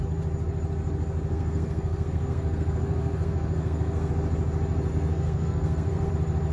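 Cat 3406E inline-six diesel of a Freightliner FLD120 running steadily at highway cruise, heard from inside the cab as a low, even drone.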